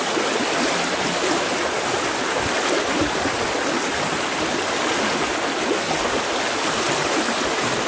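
Shallow river running over stones: a steady rush of water, with a few faint ticks over it.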